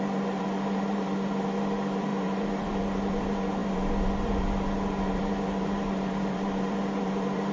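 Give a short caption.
Small cooling fan of a hobby battery charger running under load, giving a steady hum with a fixed pitch.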